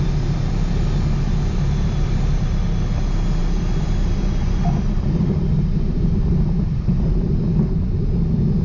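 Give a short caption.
Cockpit noise of a Piper Warrior landing: its four-cylinder Lycoming engine and propeller running at low power, with rushing air, steady and loud throughout.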